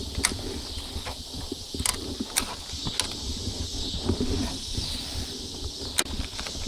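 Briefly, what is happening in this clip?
Fishing gear being handled in a plastic kayak.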